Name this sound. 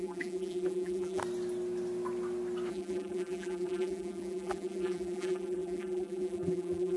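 aquarium pump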